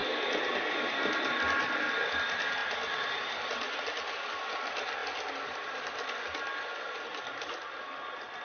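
HO-scale model oil tank train running on the layout: the locomotive's small electric motor whirs with a steady high whine while the wheels click rapidly over the track, fading as the train moves away and cutting off sharply near the end.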